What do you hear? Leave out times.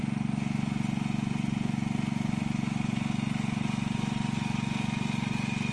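A small engine running steadily at one constant speed, an even low hum that never changes pitch.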